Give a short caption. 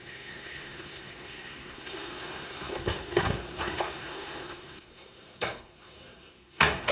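Kitchen tap water running and splashing into a sink while gas-stove pan-support grates clatter and knock against a plastic basin as they are rinsed.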